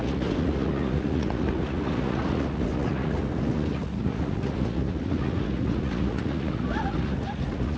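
Loud, steady wind noise buffeting the camera's microphone, with a few faint short squeaks near the end.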